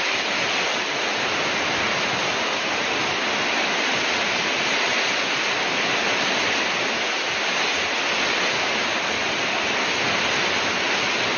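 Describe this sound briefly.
Heavy tropical downpour: rain pouring steadily, with a continuous hiss of falling water.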